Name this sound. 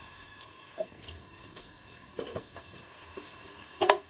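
gas torch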